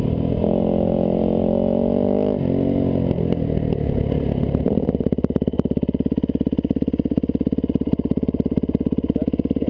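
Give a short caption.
1998 Yamaha YZ400F's four-stroke single-cylinder engine revving up and down with the throttle.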